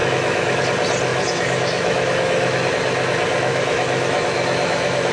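Purse seiner's engine and deck machinery running steadily: a dense mechanical drone with a low hum that pulses evenly, about two or three beats a second.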